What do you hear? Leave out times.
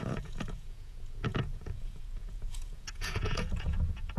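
Rustling and scraping of footsteps through undergrowth and leaf litter.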